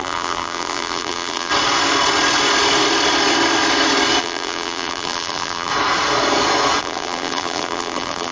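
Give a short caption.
Laguna Revo 12/16 wood lathe spinning a wooden disc while a carbide turning tool scrapes out its centre hole: a steady rasping cut over the lathe's steady hum.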